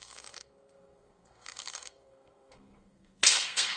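Stanley FatMax tape measure's steel blade being fed out of its case in three short, quiet pulls, then a sudden loud clatter a little after three seconds in as the extended blade buckles and drops.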